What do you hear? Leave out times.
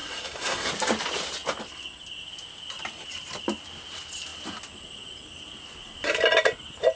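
Someone blowing hard through a long blowpipe into the firebox of a clay wood-fired stove to kindle the fire.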